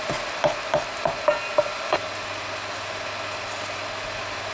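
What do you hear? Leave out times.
Egg, cabbage and carrot mixture sizzling in a frying pan.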